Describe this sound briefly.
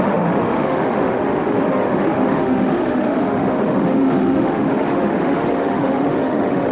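Southern Region 4VEP electric multiple unit running past, a steady rumble of wheels on rail with a low steady hum.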